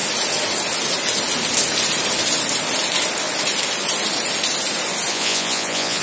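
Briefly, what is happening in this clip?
Steady rain falling, an even hiss made of countless small drop hits that holds at the same strength throughout.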